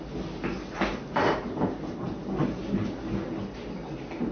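A wooden spatula scrapes chopped chillies off a plate into a pan and stirs them through thick doenjang paste, with small scraping and clicking sounds. There is one sharp knock about one and a half seconds in.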